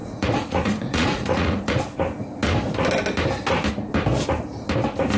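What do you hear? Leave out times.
Pizza dough being kneaded by hand on a glass-topped table: irregular dull thumps and rubbing as the dough is pushed and folded, worked hard to develop the gluten.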